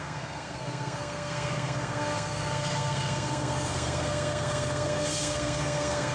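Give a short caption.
EMD GP60 diesel locomotive's air horn blowing a series of long chord blasts.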